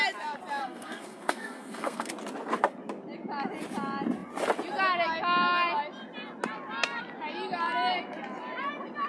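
High-pitched young voices shouting and chanting encouragement to a softball batter, coming and going in short bursts, with several sharp knocks in between, the strongest about four and a half seconds in.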